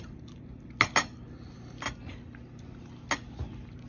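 A metal spoon clinking against a plate while scooping rice and curry sauce: five sharp clinks, two of them close together about a second in.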